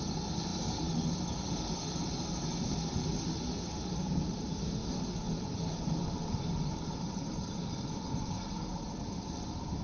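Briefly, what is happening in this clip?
Great Western Railway tank steam locomotive hissing steam.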